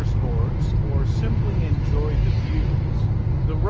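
Car driving through traffic, heard from inside the cabin: a steady low rumble of road and engine noise. A voice talks over it, with no words picked out.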